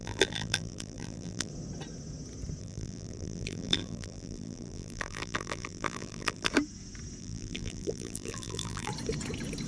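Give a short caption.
Water poured from a bottle into a metal camping kettle, with light metal clinks.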